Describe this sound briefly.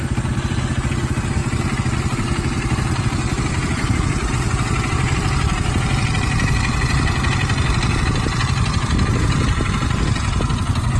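Two small ATV engines, a KXD 200 cc and a 125 cc quad, idling steadily side by side.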